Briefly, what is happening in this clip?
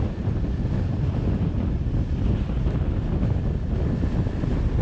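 Wind buffeting the microphone of a moving vehicle: a steady low rumble that does not let up.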